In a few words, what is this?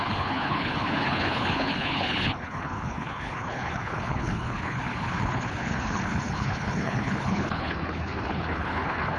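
traffic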